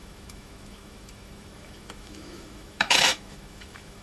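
A brief metallic clatter about three seconds in, a small metal watchmaking tool or part set down on the workbench, with a few faint clicks of handling before it.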